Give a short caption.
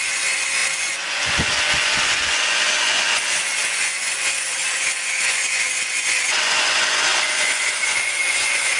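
Hitachi angle grinder with an abrasive disc grinding a welded steel part clamped in a vise, its motor running steadily under a harsh grinding noise that eases off briefly a few times.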